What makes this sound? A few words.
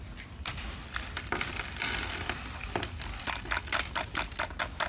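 electric drill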